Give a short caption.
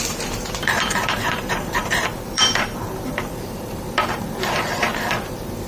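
Silicone spatula stirring and scraping a thick sauce mixture in a ceramic bowl, with scattered light clicks and taps against the bowl.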